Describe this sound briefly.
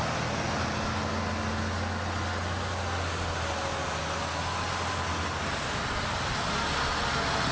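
Large Fendt tractors' six-cylinder diesel engines running steadily under load while pulling scraper levellers through loose ploughed soil.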